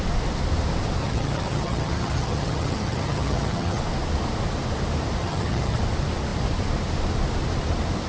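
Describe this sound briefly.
Steady, unchanging rushing noise spread evenly from deep rumble to high hiss, with no separate events in it.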